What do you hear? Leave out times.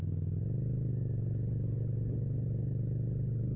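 Yamaha MT-07's 689 cc parallel-twin engine running as the bike is ridden in traffic, its pitch rising and falling as the throttle is opened and closed.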